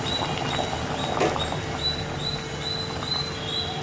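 Toor dal and spinach stew (paruppu keerai kuzhambu) boiling in a steel pot, bubbling with small scattered pops. Throughout there is also a short high chirp repeating about three times a second.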